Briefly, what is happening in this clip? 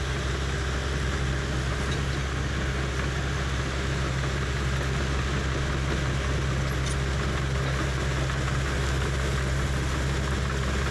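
Heavy diesel engine of a tracked land-clearing machine running steadily under work while raking.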